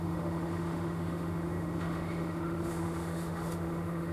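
SM42 diesel-electric shunting locomotive's diesel engine idling steadily with an even low hum.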